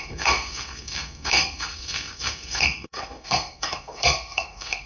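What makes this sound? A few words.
spoon and bowl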